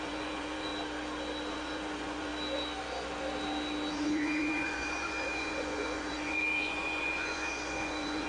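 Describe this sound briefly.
Electric drill running steadily, spinning an engine valve by its stem while an abrasive scrub pad is held against the valve head to scrub off carbon.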